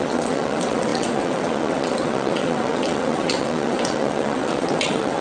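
Small wet clicks and squishes of lobster shell being picked and pulled apart by hand to get at the meat, scattered irregularly over a steady faint hum.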